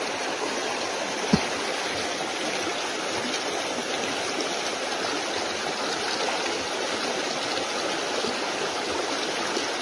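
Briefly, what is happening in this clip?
Fast-flowing creek water rushing steadily, with sand and water poured from a plastic basin over a grass-mat sluice in the current.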